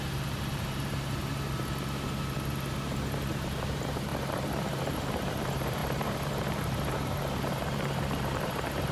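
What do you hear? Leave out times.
Helicopter heard from inside its cabin in flight: a steady, loud drone of rotor and engine.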